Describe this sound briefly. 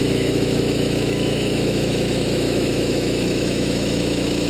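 Wood-Mizer LT15 portable bandsaw mill's engine idling.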